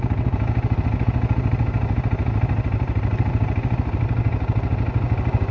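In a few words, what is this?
ATV engine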